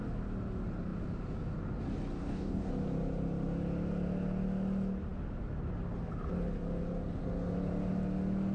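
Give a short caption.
Ford Mustang engine heard from inside the cabin, accelerating hard.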